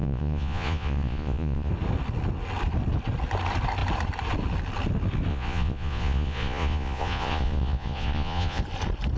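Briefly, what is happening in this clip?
Mountain bike riding over a rough dirt singletrack: a steady rumble of wind buffeting the handlebar-mounted camera's microphone and knobby tyres rolling on dirt, with frequent rattles and clatters of the bike over bumps.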